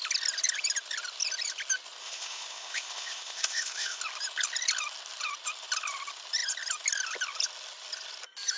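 Cricut vinyl cutting machine at work, its blade carriage and mat motors making rapid, high chirping squeaks and small clicks as the blade traces lettering into vinyl.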